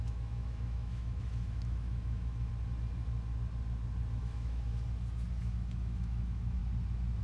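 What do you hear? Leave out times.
Young kittens mewing a few times.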